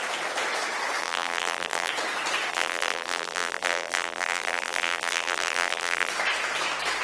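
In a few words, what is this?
audience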